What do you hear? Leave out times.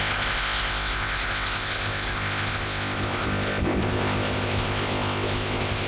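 Electric motor and rotor of a Multiplex FunCopter RC helicopter running steadily in flight, picked up close by its onboard camera's microphone.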